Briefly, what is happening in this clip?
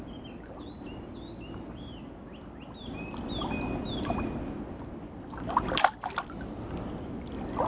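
A hooked carp sloshing and splashing at the water surface.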